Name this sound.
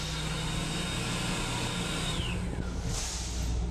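hand dryer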